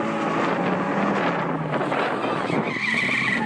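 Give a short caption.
Drift cars sliding through corners, their engines revving up and dropping back again and again as the drivers work the throttle, with tyres squealing and screeching under the slide.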